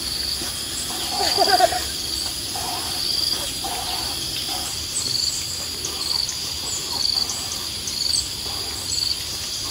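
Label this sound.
insect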